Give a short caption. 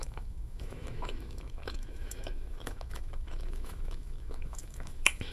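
A person chewing a mouthful of cheeseburger close to the microphone, with scattered sharp clicks and crunches.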